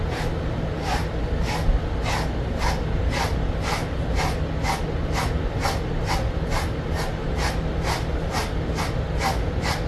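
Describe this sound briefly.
Grooming brush raked again and again through a Jindo-mix dog's thick coat.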